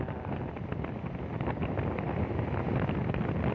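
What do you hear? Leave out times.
Wind buffeting the microphone on a moving Vespa scooter, a dense crackling rush, with the scooter's road and engine noise beneath.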